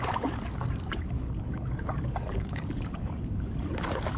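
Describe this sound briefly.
Water splashing irregularly as a hooked largemouth bass thrashes at the surface while being reeled in.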